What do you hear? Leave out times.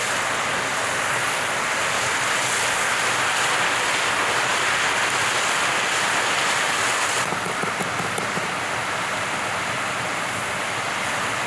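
A handful of sharp strokes and scrapes of a cleaver-style knife on a wooden cutting board.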